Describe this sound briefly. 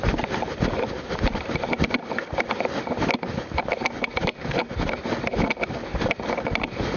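Continuous dense rattling and rubbing: the loose action camera, its mount broken, is jostled and scraped against its covering as the mountain bike is ridden over rough ground.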